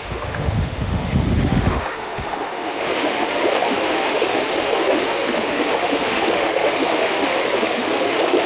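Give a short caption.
Shallow, rocky stream running over stones: a steady rush of water.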